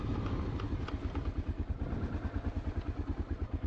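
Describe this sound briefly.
Enduro motorcycle engine under way.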